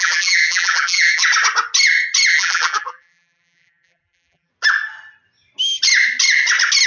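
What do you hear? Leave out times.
Male grey francolin calling.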